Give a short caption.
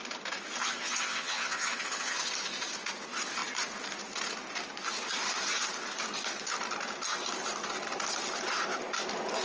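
Scissors cutting through a sheet of paper.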